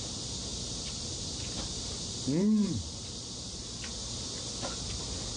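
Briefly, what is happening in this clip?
Eating sounds: faint clicks of chopsticks against a bowl.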